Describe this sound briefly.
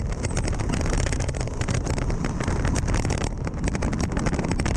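Mountain bike riding fast down a dirt trail: wind rushes over the action camera's microphone, while the tyres roll and the bike rattles over the rough ground in a dense, steady noise.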